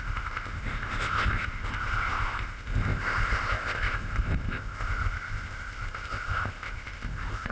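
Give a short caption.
Skis running over groomed, packed snow on a downhill run, a steady scraping hiss, with wind rumbling on the microphone and occasional short clicks.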